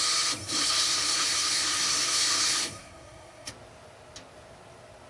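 Handheld stick blender running in oil-and-lye soap batter in a stainless steel pot, blending it to emulsification. It runs steadily for about three seconds, is briefly let off about half a second in, then switches off. Two light taps follow.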